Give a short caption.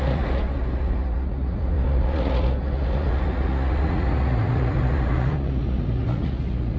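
Rába S16 racing truck's D2156 inline-six diesel running hard under load, heard from inside the cab, its low note rising and falling as the truck is driven round the track.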